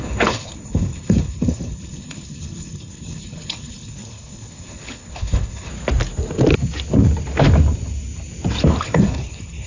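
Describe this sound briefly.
Sit-in kayak being launched off a wooden landing and paddled away: irregular knocks and thumps of the hull and paddle against the boards and boat, with paddle strokes in the water.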